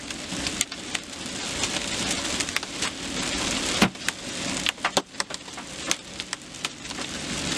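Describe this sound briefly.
Hail and heavy rain pelting a vehicle's windshield and body, heard from inside the cab: a steady drumming hiss broken by frequent sharp, irregular cracks of hailstones striking.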